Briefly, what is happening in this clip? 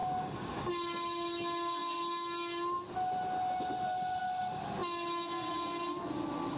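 A WAP-4 electric locomotive's horn sounds in long blasts almost without a break, its pitch changing from blast to blast. Underneath runs the steady rumble of the train at speed.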